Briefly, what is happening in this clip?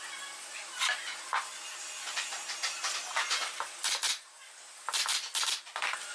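Pneumatic brad nailer firing nails into pine boards: about ten sharp shots, each with a hiss of air, mostly in pairs or quick runs.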